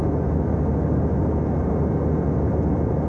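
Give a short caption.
Steady cabin noise inside an airliner in flight: engines and rushing air blend into one dense roar.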